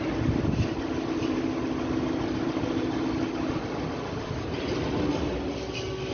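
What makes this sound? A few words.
machine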